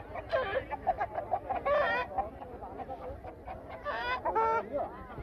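Rooster clucking: a few short calls spaced through the clip, over the murmur of a crowd.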